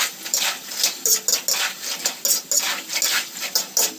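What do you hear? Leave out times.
Wire-mesh skimmer scraping and tapping against an iron kadhai as makhana (fox nuts) are stirred while frying in oil: a rapid, uneven run of metallic scrapes and clicks.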